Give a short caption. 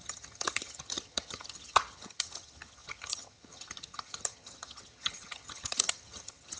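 Homemade slime being kneaded and stretched by hand, with irregular sticky clicks and tearing crackles as it pulls apart. The slime is still coming together.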